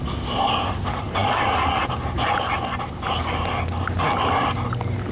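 A large dog panting close to the microphone, in uneven breathy huffs about one a second.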